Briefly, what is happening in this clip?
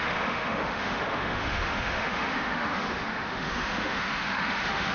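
Ice skate blades scraping and carving on the rink ice as the wearer skates, under a steady rush of air moving past the body-worn camera's microphone.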